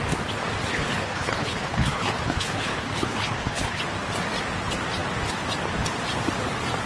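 Footsteps on a wet gravel path at a steady walking pace, about two steps a second, over a steady background hiss.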